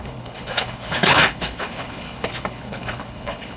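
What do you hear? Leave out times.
Scattered clicks, knocks and rubbing of paper-crafting supplies being handled on a work table.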